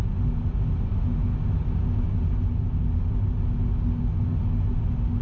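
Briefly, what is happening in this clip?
Car driving at a steady pace: an even low rumble of engine and road noise with a constant hum underneath.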